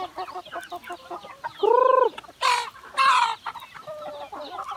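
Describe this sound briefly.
Flock of free-range village chickens clucking steadily.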